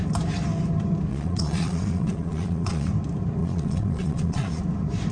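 A metal spoon clicks and scrapes against a nonstick frying pan as pieces of glutinous rice dough are turned in caramelized sugar, a few sharp clicks spaced about a second or more apart. Under them runs a steady low hum.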